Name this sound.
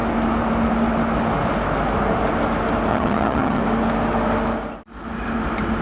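train engine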